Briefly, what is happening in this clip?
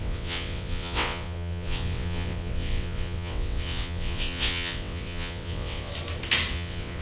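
A kitten's claws scratching and clicking on a perforated plastic board as she climbs it: irregular light scrapes and taps.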